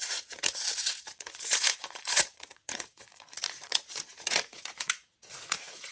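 Kraft paper envelope being opened by hand: its sticker seal tearing loose and the paper crinkling and rustling in quick, irregular bursts.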